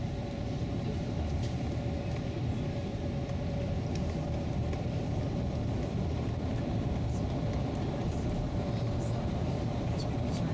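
Shuttle bus in motion, heard from inside the passenger cabin: a steady low rumble of engine and tyres on the road, with a thin steady hum above it.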